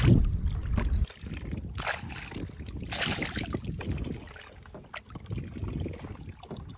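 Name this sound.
water splashing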